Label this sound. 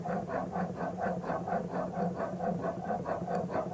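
sharpening stone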